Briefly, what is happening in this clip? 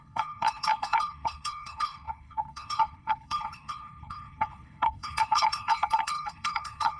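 Metal bell hung on a water buffalo's neck clanking in quick irregular runs as the animal moves, with short pauses between runs.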